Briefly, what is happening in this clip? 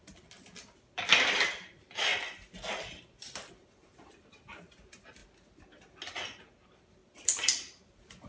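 A dog sniffing and panting in short bursts of breath while it noses over wooden scent articles to pick out the one carrying its handler's scent.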